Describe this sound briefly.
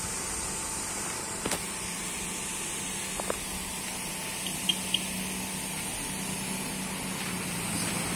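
Vehicle engine noise.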